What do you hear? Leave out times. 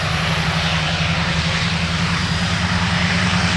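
An F4U-5 Corsair's radial engine and a P-51 Mustang's V-12 engine at full takeoff power, a steady propeller-aircraft drone that builds as the pair roll down the runway.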